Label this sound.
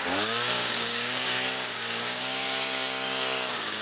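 brushcutter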